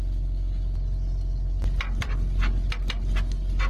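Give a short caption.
Metal spatula scraping and clacking on a hot steel griddle plate as chicken and rice are chopped and turned, with the food sizzling.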